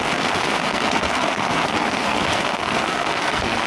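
Heavy rain hammering down on a tent, heard from inside as a dense, steady patter of drops on the fabric.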